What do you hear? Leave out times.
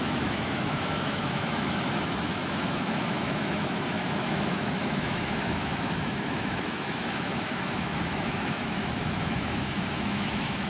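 Claas Lexion 7500 Terra Trac combine harvester threshing soybeans: its engine and threshing machinery running steadily under load, a dense, even drone.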